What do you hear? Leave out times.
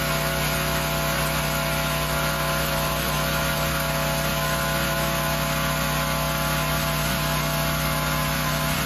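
Gas-engine pressure washer running steadily at one constant pitch, driving a 20-inch water-recovery surface cleaner over concrete, with the hiss of its water spray underneath.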